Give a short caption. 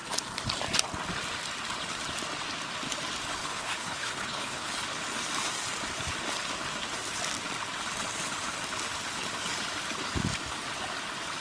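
Chicken leg pieces sizzling on a wire grill over glowing embers: a steady hiss with scattered crackles and pops from the fire.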